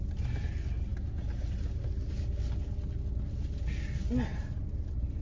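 Steady low hum of a car's running engine and air conditioning heard inside the cabin, with faint handling noises of takeout food and one brief vocal sound about four and a half seconds in.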